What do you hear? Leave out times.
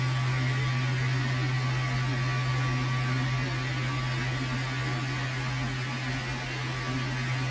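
A steady low electrical hum, with a faint thin high tone held above it.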